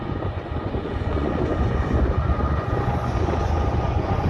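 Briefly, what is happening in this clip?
Diesel-electric freight locomotives of a CN intermodal train, led by an EMD SD70I, running with a steady low rumble and a faint steady whine.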